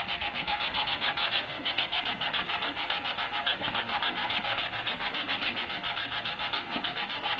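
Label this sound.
sandpaper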